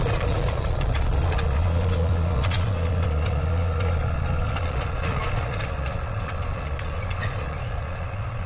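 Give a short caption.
Farm tractor's diesel engine running steadily while it pulls a disc harrow through the soil.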